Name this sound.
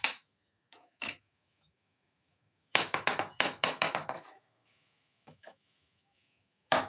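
plastic toys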